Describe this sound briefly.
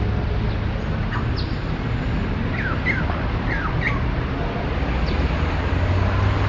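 Small birds chirping now and then in short rising calls over a steady low rumble.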